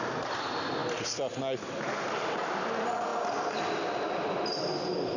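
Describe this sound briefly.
Sounds of a basketball game in a large sports hall: a ball bouncing on the wooden court, trainers squeaking sharply a couple of times, and players' voices calling out.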